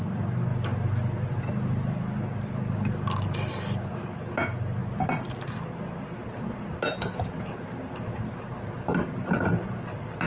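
Spoon and fork clinking against plates during a meal: about seven sharp, short clinks in the second half, over a low steady hum.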